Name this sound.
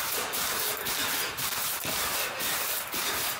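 footsteps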